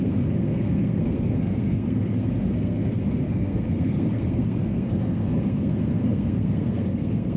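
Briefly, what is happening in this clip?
Airbus A321 cabin noise in the climb after takeoff: a steady, loud low rumble of the jet engines and rushing air, heard inside the passenger cabin.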